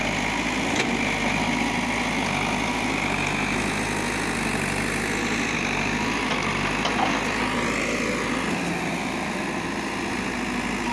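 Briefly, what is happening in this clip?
Caterpillar 424B2 backhoe loader's diesel engine running steadily as the backhoe works.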